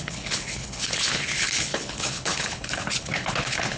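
A folded paper instruction leaflet being handled and unfolded, crinkling and rustling in many small irregular crackles.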